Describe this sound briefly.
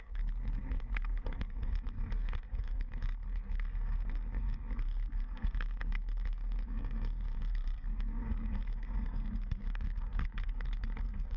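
Steady drone and rumble of a motor vehicle running along a dirt trail, heard through a camera mounted on the vehicle.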